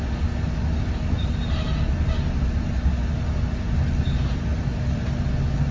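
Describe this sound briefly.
Steady low rumble of a double-decker bus in motion, heard from inside on the upper deck: engine and road noise.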